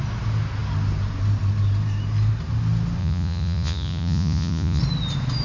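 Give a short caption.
Road traffic: vehicle engines running close by as a steady low hum. A few short, high, falling chirps come through now and then.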